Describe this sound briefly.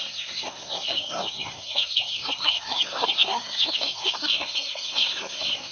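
A large flock of chickens: many chicks peeping without pause in a dense chorus of high, falling chirps, with hens clucking underneath.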